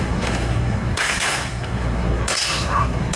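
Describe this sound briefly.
About ten .22 rimfire rifle shots, some in quick pairs, fired at a practical-shooting stage.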